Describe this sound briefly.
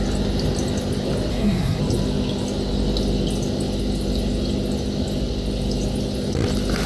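Aquarium water trickling and dripping faintly over a steady low hum, with scattered faint ticks.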